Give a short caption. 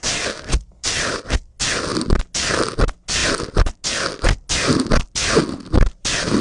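A handheld microphone pressed again and again into bubbly, foamy slime, heard right at the microphone.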